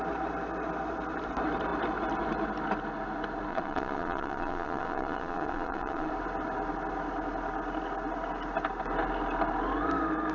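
Motorcycle engine running steadily while riding along a street. Near the end its pitch starts to rise as the engine speeds up.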